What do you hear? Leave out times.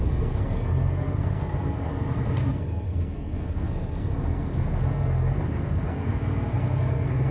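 Heavy diesel engine running steadily and getting gradually louder.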